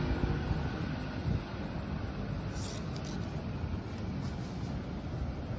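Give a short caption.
City street traffic: cars passing on a wet road, with wind rumbling on the microphone.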